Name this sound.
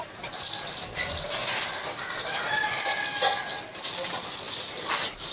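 animal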